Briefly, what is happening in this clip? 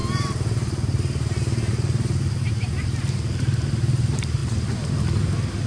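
Steady low rumble of distant motor traffic, with a few faint short chirps scattered through it.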